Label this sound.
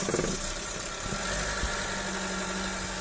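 car engine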